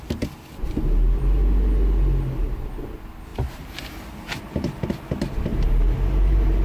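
2006 Toyota Prius 1.5-litre Atkinson-cycle engine spun by the hybrid system for a start, two deep rumbling cranks of about two seconds each, with clicks and knocks between them; it does not fire. The mass airflow sensor reads far below the 5 grams per second the computer needs during cranking, a no-start that the mechanic traces to debris in the MAF sensor.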